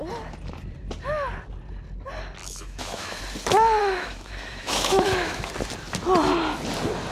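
Short wordless cries and gasps from people play-fighting with inflatable gloves: about six separate exclamations, each rising and falling in pitch, spread a second or so apart.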